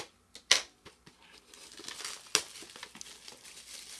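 Plastic shrink-wrap crinkling as a wrapped booster box is handled, in several sharp crackles with softer rustling between.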